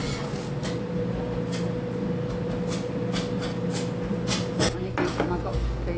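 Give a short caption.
Restaurant kitchen clatter: plates, utensils and plastic bags knocking and rustling in many short sharp knocks, over a steady faint hum and background voices.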